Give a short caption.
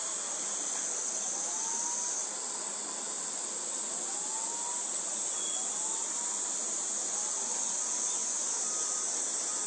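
A loud, steady high-pitched chorus of cicadas buzzing, its pitch stepping up or down a few times.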